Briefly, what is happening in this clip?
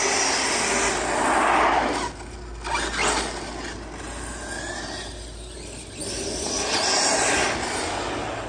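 Electric-converted 1/8 scale Hot Bodies RC car driving on asphalt: its electric motor and tyres make a rough, rasping noise that swells and fades again and again as it speeds up, slows and passes back and forth.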